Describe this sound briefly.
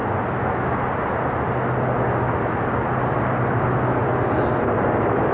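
Boeing 777's twin turbofan engines on final approach with gear down: a steady jet rumble, with a few faint steady tones in it, that slowly grows louder as the airliner closes in overhead.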